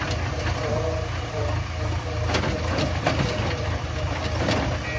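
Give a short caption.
JCB 3DX backhoe loader's diesel engine running steadily while its front loader bucket tips soil into a steel tipper truck body. Several sharp knocks come through as clods hit the truck bed.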